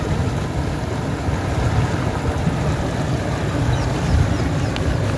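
Steady rush of water pouring out of a culvert and churning into a canal.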